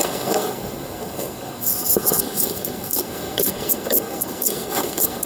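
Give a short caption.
Irregular clicks, scrapes and rubbing of metal and plastic parts as an outdoor wood boiler's primary air damper motor assembly is slid back onto its intake and secured by hand.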